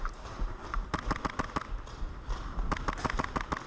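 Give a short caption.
HPA-powered Action Army AAP01 airsoft gun in an MP7-style kit firing on full auto.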